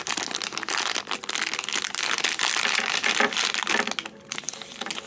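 Plastic-foil blind bag crinkling and rustling as it is torn open and handled, its contents pulled out; dense crackling for about four and a half seconds, then softer rustling near the end.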